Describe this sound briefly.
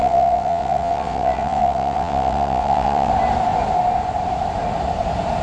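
Interior running noise of an Odakyu 3000-series electric train motor car, fitted with a Mitsubishi IGBT-VVVF inverter and six-pole induction motors, travelling between stations.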